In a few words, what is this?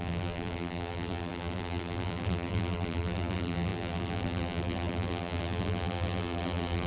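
ferry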